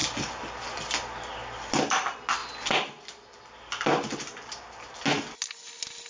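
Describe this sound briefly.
Steel core laminations being pried and broken off a burnt sign ballast by hand and dropped into a metal tray.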